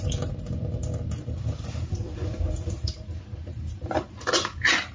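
Opened tin can of fava beans being handled and drained over a stainless steel sink: light metallic clicks and taps of the can and its lid, with a few sharper clicks near the end.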